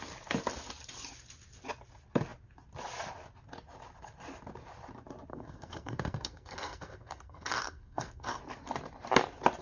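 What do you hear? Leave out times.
Packaging of a retail box of trading cards being torn open and handled.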